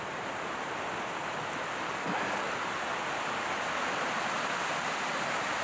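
Rushing water of a small brook running fast over rocks, a steady rush that gets louder about two and a half seconds in.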